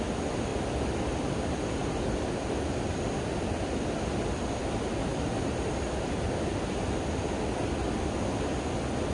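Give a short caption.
Shallow stream flowing steadily over sand and stones, giving an even, unbroken noise of running water.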